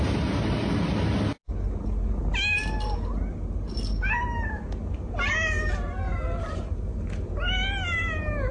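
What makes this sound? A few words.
cat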